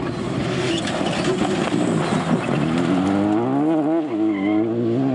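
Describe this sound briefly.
Rally car engine revving hard through the gears, its pitch climbing and dropping sharply at each gear change as it passes at full speed. There are bursts of tyre and gravel noise along the way.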